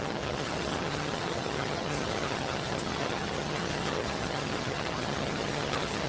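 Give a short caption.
Steady rain falling during a thunderstorm, heard as a continuous, even hiss.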